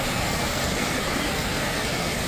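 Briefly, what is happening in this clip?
Muddy floodwater pouring over an embankment: a steady, loud rush of water.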